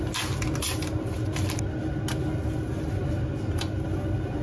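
Steady low hum of a kitchen range-hood fan running, with a faint steady tone and a few sharp clicks from the pan and utensils as flatbread is heated in a hot frying pan.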